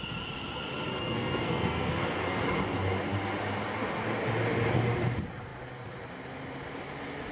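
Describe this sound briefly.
Greater Anglia Class 720 electric train with a steady high electric whine as it runs in and slows at the platform.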